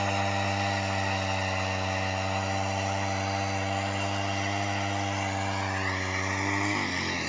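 Chainsaw running steadily at high speed, its bar cutting down through river ice. About seven seconds in, its pitch falls and the sound breaks up as the saw slows.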